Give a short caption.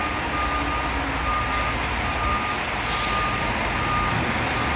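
Pierce Velocity fire engine backing up.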